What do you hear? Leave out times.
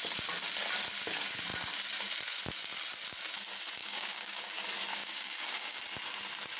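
Small clams (halaan) sizzling loudly in hot oil in a wok with garlic, onion and ginger, just after being added, with scattered clicks as they are stirred.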